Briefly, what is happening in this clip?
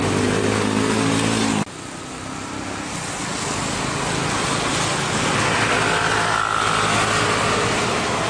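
Jet airliner engines.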